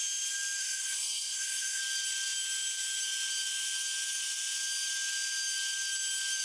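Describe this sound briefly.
CNC router spindle whining at a high pitch as a 90-degree carbide V-groove insert bit engraves 18 mm plywood, with a steady rasp of the cut. The whine's pitch shifts slightly a few times as the load on the bit changes.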